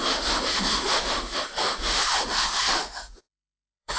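Blackboard eraser wiping across a chalkboard in uneven strokes, a dry scraping rub that stops about three and a half seconds in.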